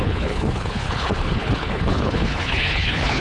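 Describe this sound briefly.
Two-stroke motocross bikes' engines running steadily, a continuous engine drone.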